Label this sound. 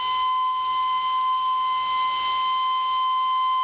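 train whistle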